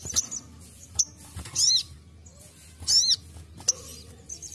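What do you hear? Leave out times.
Sunbird (sogon) singing: a string of sharp, high chirps broken by several quick, buzzy trills.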